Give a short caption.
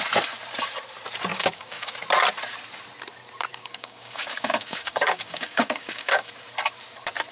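Hands unpacking a boxed printer: cardboard flaps, styrofoam packing and a plastic bag rustling, scraping and crinkling in irregular bursts, with occasional knocks.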